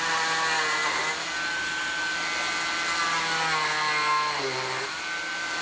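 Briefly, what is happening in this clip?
Oscillating 940 cast saw running on low speed, cutting a fiberglass arm cast by the in-and-out method.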